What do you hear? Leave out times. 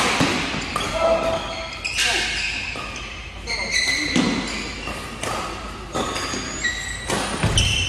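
Doubles badminton rally in an indoor hall.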